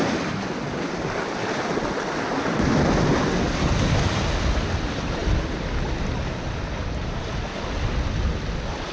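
Beach ambience: small waves washing at the shoreline and wind on the microphone. The wind rumble grows stronger from about two and a half seconds in.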